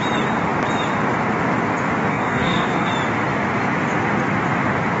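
A small bird chirping: short high notes, often in pairs, every second or two, over a steady outdoor background hum.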